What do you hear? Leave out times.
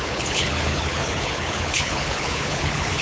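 Outdoor ambience: a steady low rumble with a few faint, short high chirps scattered through it.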